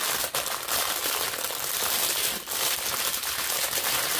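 Clear plastic packaging bag crinkling and rustling steadily as a rolled diamond painting canvas is pushed back into it.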